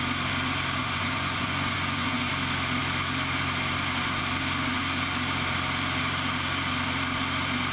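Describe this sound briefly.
Extra 200 aerobatic monoplane's four-cylinder Lycoming engine and propeller running steadily, heard from inside the cockpit.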